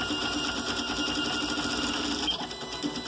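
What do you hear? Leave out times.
3D printer's stepper motors buzzing and whining as the print head darts back and forth at 400 mm/s print speed and 16 m/s² acceleration, far faster than the machine has been tuned for. A continuous busy machine noise that rises and dips quickly with each move.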